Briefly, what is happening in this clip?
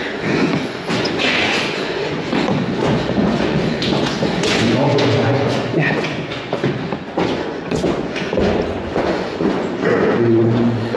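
Footsteps and scuffs on stairs and a hard corridor floor, with scattered knocks and thumps as a group moves through an empty building.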